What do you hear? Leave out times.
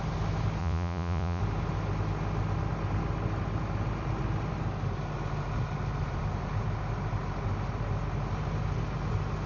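International DT inline-six diesel engine of a straight truck running steadily while its hydraulic hoist raises the steel grain box.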